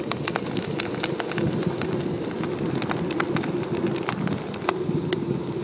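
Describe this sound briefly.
Kite buggy's wide balloon tyres rolling over a beach covered in shells, crushing them in a dense run of crunching crackles over a steady low rumble.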